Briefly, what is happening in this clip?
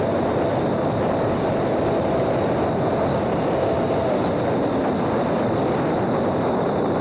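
Steady rushing noise of a small electric radio-controlled airplane in flight: propeller and airflow noise.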